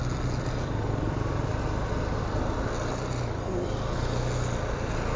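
Motorcycle engine running steadily as the bike is ridden slowly over a rough, unpaved road, with a steady rushing wind and road noise.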